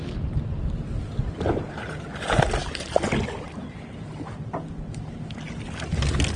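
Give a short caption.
A hooked bass thrashing and splashing at the surface beside the boat as it is reeled in, heard as several short bursts of splashing.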